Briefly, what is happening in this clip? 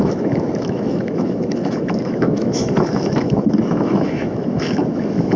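Small waves lapping and slapping irregularly against a fishing kayak's hull, with wind buffeting the microphone.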